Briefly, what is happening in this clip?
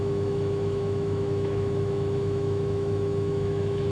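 A steady hum holding one clear tone, with a few faint taps scattered through it.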